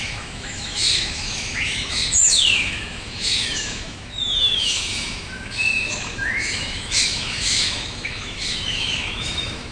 Soundscapes > Urban
Recorded with an Oppo A9 mobile phone between 7:20 and 7:30 a.m. in Piazza Margherita in Castelbuono (PA) on 21 March 2025. The chirping of swallows can be heard. The cries of blackbirds, pigeons and other birds. A few cars pass through the square. The chatter of passers-by can be heard in the distance. In the centre of the square is a fountain, its gushing can be heard.